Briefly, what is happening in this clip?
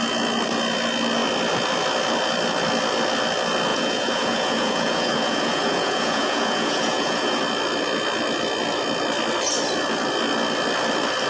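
Air-conditioner unit running: the rotary compressor humming with a few steady tones over an even rush of condenser-fan air, while the system is being charged with refrigerant through the low-side gauge.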